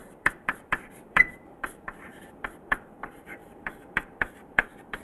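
Chalk writing on a blackboard: a quick, uneven string of sharp taps and short scratches, about three a second, as symbols are written.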